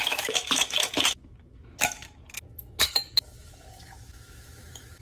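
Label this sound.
ice in glass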